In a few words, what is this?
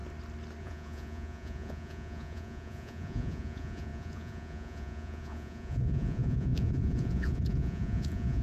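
cough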